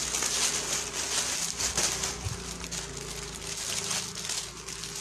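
Plastic packaging crinkling and rustling as a folded dress is pulled out of its plastic bag and opened up.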